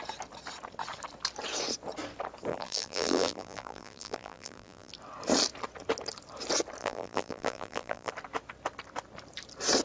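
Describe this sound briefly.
Close-miked eating of jjajangmyeon black bean noodles: wet chewing clicks throughout.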